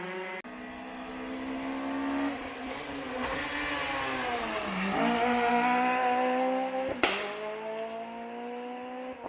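Hill-climb race car's engine working hard up a mountain road, the revs rising in steps through gear changes, dropping about four seconds in and then climbing again. A single sharp crack about seven seconds in.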